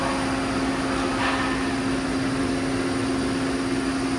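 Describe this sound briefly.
Daewoo Puma 8 CNC lathe switched on and idling, with no cutting: a steady mechanical hum carrying a clear low tone.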